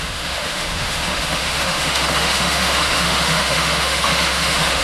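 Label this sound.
stream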